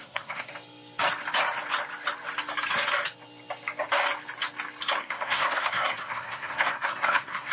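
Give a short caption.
Twin-shaft shredder's toothed blades crushing and tearing hard plastic: a dense, loud crackle of snapping and cracking plastic with sharp knocks.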